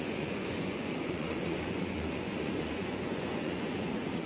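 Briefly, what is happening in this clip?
Freight train of container wagons rolling through an underground station at speed: a loud, steady rumble and rush of steel wheels on rail, held in by the enclosed platform.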